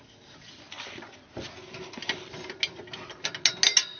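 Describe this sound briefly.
Exhaust flange bolts being threaded in by hand: small metal clicks and scraping as fingers turn the bolts and rub on the steel flange and pipe.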